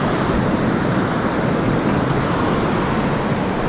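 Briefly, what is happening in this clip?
Steady rush of the North Fork of the Virgin River flowing through the Narrows, an even wash of water noise.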